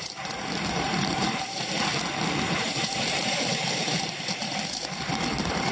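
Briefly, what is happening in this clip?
Road bicycles at race speed heard from a handlebar-mounted camera.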